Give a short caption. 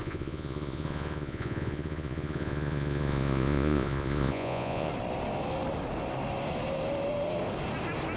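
KTM RC 200's single-cylinder engine running as the motorcycle rides at low speed through town streets, with the sound shifting suddenly several times.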